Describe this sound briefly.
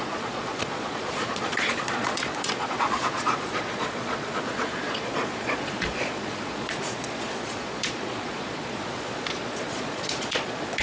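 A dog panting close by, with scattered sharp clicks and taps of claws on a wooden floor.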